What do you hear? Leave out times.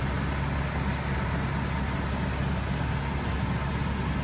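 Helicopter in flight heard from inside the cabin.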